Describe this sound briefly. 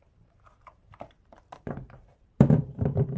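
Cured epoxy resin casting being worked out of a flexible silicone mold: scattered small clicks, rustles and knocks as the silicone is bent and peeled away.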